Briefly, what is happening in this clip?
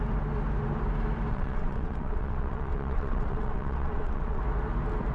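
A car driving on a road, heard from inside the cabin: a steady low engine hum under tyre and road noise.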